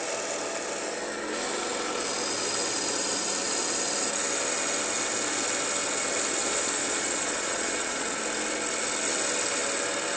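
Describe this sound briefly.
Water-cooled glass band saw running and cutting through a sheet of stained glass: a steady, loud motor sound with a high hiss from the blade grinding through the wet glass.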